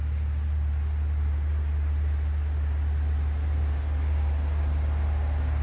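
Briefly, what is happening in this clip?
Power catamaran under way: a loud, steady low rumble of wind, water rushing along the hull and engine.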